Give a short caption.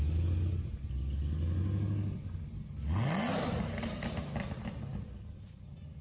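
Supercharged, cammed LSA V8 of a Cadillac CTS-V with long-tube headers and aftermarket exhaust, running with its pitch wavering.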